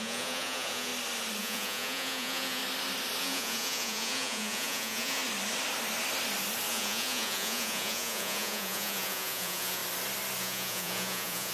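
Turbocharged diesel engine of a John Deere Pro Stock pulling tractor running hard under full load as it drags a sled down the track. Its pitch wobbles quickly up and down for several seconds mid-pull, then steadies, over a loud hiss.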